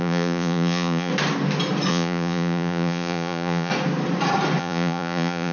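Metal rod stirring molten metal in a foundry crucible: scattered scraping clicks against the crucible, over a steady low hum.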